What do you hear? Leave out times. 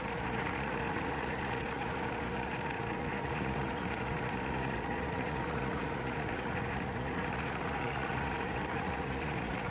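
Holtzapffel ornamental turning lathe running, its belt-driven universal cutting frame spinning and cutting a spiked pattern into the work: a steady mechanical hum with a constant whine.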